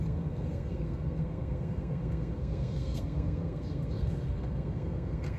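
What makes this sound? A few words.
vehicle engine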